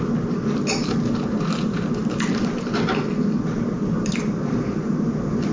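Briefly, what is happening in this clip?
A man eating French fries dipped in ketchup, close to the microphone: quiet chewing and biting with many small mouth clicks and crunches, over a faint steady room hum.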